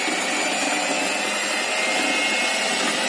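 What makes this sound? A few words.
hand mixer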